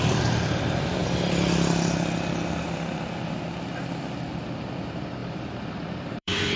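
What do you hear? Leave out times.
Highway traffic: motorcycle engines passing close, with larger vehicles running behind them and steady engine hum and tyre noise.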